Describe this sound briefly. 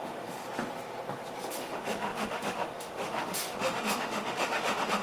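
Hand rasp filing the wooden guitar body at the neck joint: a steady run of quick scraping strokes as the corner at the heel is carved away.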